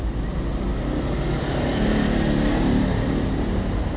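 A motorbike engine passing along the street, growing louder to a peak about two and a half seconds in and then fading, over a steady low traffic rumble.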